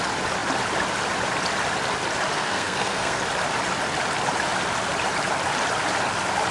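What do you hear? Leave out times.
Shallow stream water running steadily over gravel and rocks.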